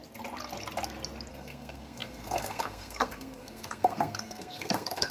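Kitchen tap running a thin stream of water into a plastic mesh strainer while fingers rub dragon fruit pulp to wash the seeds free, with drips and splashes falling into the sink.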